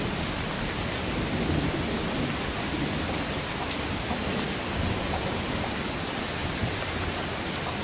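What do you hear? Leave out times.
Heavy rain falling steadily, with several low rumbles of thunder.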